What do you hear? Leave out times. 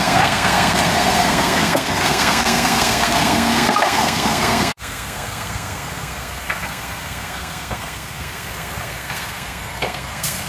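Diesel engines of heavy demolition machinery, a tracked excavator and a dump truck, running steadily, with a few short knocks.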